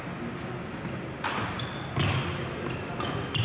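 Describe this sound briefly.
Badminton rally.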